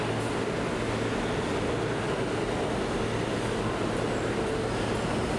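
R160A-1 New York City Subway train standing at the platform with its doors open: a steady low hum from the cars' onboard equipment over an even, noisy rumble.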